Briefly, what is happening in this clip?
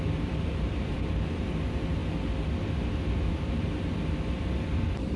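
Steady low rumble and hum of background machinery noise with faint steady tones.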